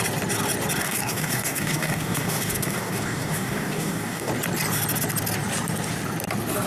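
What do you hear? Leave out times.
Chisel paring wood by hand pressure, with soft scrapes and scattered light clicks over a faint steady background noise.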